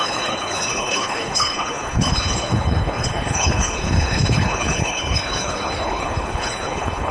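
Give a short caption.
Many goat bells tinkling and clanking irregularly, overlapping, from a herd of goats.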